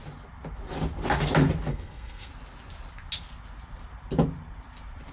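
Cardboard trading-card box being handled as its seal is slit with a serrated knife: a scraping, rustling cut about a second in (the loudest sound), a sharp click a little past three seconds, and a dull knock about four seconds in.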